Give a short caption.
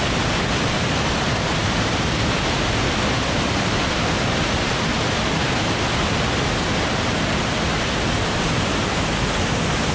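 Rushing water of a canyon creek and its falls.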